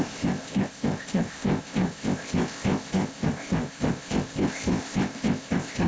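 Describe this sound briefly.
GWR 56xx class 0-6-2 tank engine's exhaust chuffing as the train pulls away, the beats quickening steadily as it gathers speed, with a steady hiss of escaping steam alongside.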